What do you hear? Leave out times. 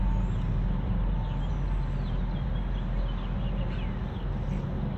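Steady low hum and rumble.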